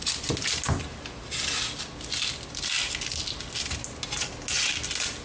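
Red onion's dry papery skin crackling as it is peeled and trimmed away with a kitchen knife, with short taps of the blade on a plastic cutting board, in scattered crinkles and clicks.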